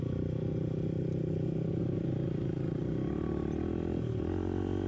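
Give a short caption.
Small dirt bike's engine running as it is ridden.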